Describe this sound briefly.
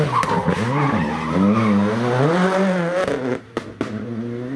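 Rally car engine revving hard through a bend, its pitch climbing and falling again and again with throttle lifts and gear changes.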